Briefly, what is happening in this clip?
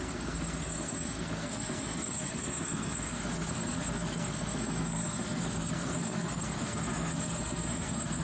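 SCMI Sandya 10 wide belt sander powering up: a click.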